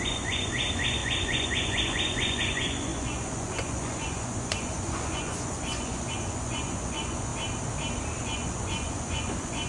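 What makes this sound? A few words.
bird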